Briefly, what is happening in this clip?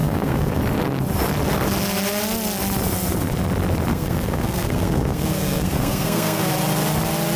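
Quadcopter drone's motors and propellers buzzing loudly, heard up close from the drone itself, the pitch shifting up and down as it climbs and manoeuvres, with wind rushing over the microphone.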